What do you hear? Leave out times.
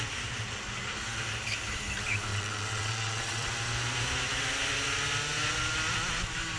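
Racing kart engine at full race pace, its pitch climbing and falling again and again.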